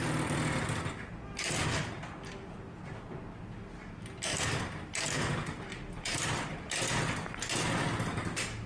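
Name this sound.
scooter engine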